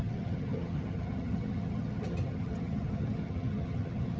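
Steady low mechanical hum, with one light metallic clink about two seconds in, fitting a steel ladle knocking a steel pan.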